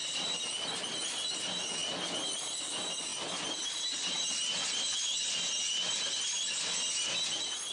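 John Deere 336 square baler running as its pickup gathers hay, with machine noise under a steady high-pitched squeal.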